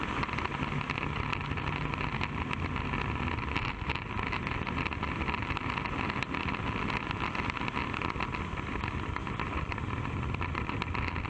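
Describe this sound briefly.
Bandolero race car's engine running steadily, heard from inside the open cockpit, with its low note swelling now and then.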